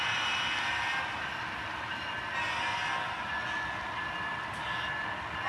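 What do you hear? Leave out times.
HO scale model freight cars rolling past close by, their wheels running on the rails with a steady rattle and high ringing tones that swell and fade several times.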